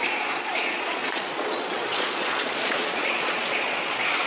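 Insects droning steadily at a high pitch, with a short rising call repeating about once a second.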